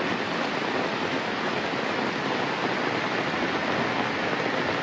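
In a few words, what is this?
rain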